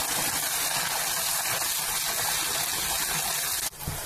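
Batter-coated pappadam deep-frying in hot coconut oil: a steady sizzling hiss of bubbling oil, which drops off abruptly about three and a half seconds in.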